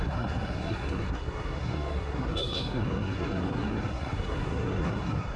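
Hero Xpulse 200's single-cylinder engine running as the motorcycle rides along, with wind rumble on the microphone. A short horn beep sounds about two seconds in.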